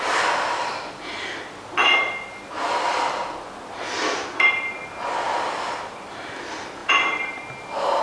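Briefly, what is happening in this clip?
Hard, rhythmic breathing through a set of bent-over dumbbell rows.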